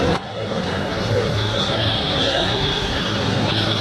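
Steady road traffic noise with a low engine hum. The background drops in level just under half a second in.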